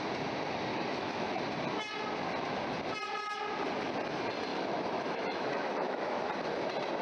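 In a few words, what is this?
train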